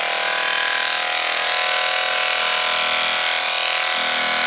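Masterclip corded electric dog clippers running steadily with a constant buzz as they clip a Bedlington terrier's curly coat.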